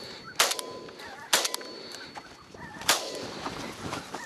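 Three shotgun shots fired at geese, the second about a second after the first and the third about a second and a half later, each a sharp report with a short echo trailing off.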